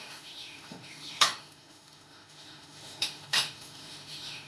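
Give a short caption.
A spoon stirring curry in a cooking pan, knocking against the pan in several sharp clinks.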